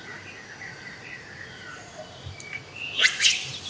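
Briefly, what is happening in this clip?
Outdoor woodland birdsong.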